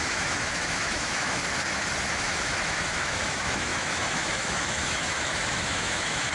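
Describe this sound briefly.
Queen Mary Falls, a waterfall plunging over a cliff onto rocks, making a steady, even rushing sound.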